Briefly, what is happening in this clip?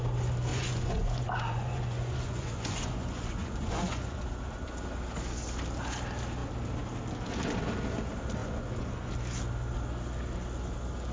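Insulation blowing machine running, pushing loose-fill fiberglass through the hose.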